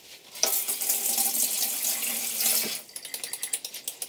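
Kitchen tap running for about two seconds as a natural-bristle dish brush is wetted under it. Then comes a quick run of light ticks as the wet bristles are dabbed against a small ceramic dish.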